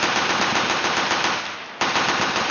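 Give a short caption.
Full-auto machine gun fire, including a tripod-mounted water-cooled belt-fed machine gun.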